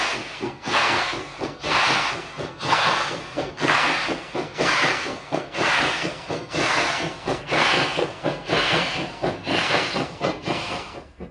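Steam locomotive working a freight train, its exhaust chuffing in strong, even beats about once a second, over a low rattle of running gear and wagons. The beats fade near the end.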